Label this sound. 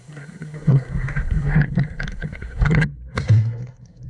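underwater camera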